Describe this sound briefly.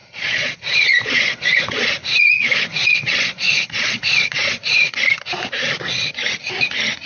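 Bow drill in use.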